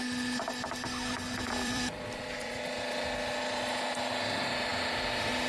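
Homemade double-acting log splitter running and splitting birch logs, with a steady hum and a quick series of sharp mechanical clacks and wood cracks about a half to one and a half seconds in. The hum drops out about two seconds in and returns near the end.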